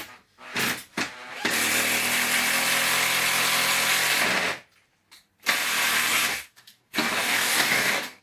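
Power tool motor running in bursts: a few short blips, then a run of about three seconds, then two shorter runs of about a second each.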